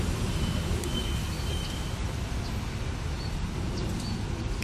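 Outdoor ambience: a low, steady rumble with a few short, high bird chirps over it.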